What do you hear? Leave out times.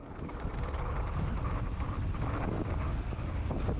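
Wind rushing over the microphone and knobby mountain-bike tyres rolling fast over a dirt singletrack on a descent.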